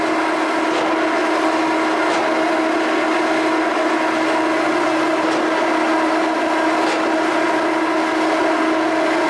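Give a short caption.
A ferry's machinery running with a loud, steady hum: one strong low tone with a stack of higher tones above it, unchanging in pitch and level.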